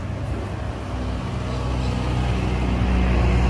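A motor vehicle's engine rumbling on the street and growing louder over the last couple of seconds as it comes closer.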